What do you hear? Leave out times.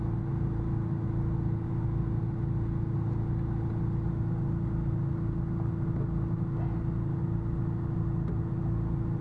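A running motor's steady low hum with one constant tone above it, unchanging throughout.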